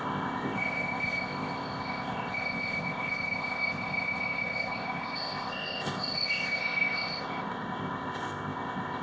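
Electric commuter train's brakes squealing in a steady high pitch for several seconds as it rolls to a stop, over running-gear rumble and a constant high hum from onboard equipment. The squeal dies away once the train is at rest.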